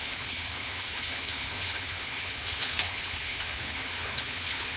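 Pork mince frying in a pan, a faint steady sizzle with a few small crackles, as the meat starts to brown.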